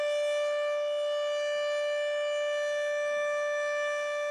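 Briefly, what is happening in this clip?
American Signal OM-120 outdoor warning siren sounding a loud, steady tone held at one pitch, with no rise or fall.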